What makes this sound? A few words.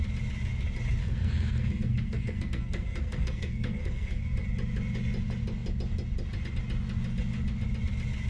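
ambient drone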